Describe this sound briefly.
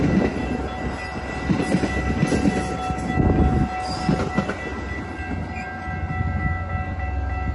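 Metra commuter train passing through a grade crossing.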